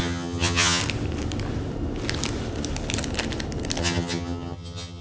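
Small plastic packet of pills crinkling and crackling as it is picked up and turned over in the hands, over a low steady hum that cuts off near the end.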